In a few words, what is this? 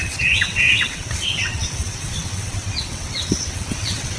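bird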